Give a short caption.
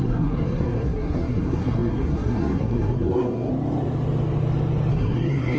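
Straight-piped Cadillac CTS-V V8 accelerating hard, heard from inside a car. The engine note climbs steeply in pitch and drops back at each shift.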